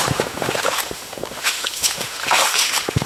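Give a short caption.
Footsteps in boots splashing and squelching through shallow water and soaked bog, with some steps landing on a wet wooden plank. The steps come unevenly, a few landing louder than the rest.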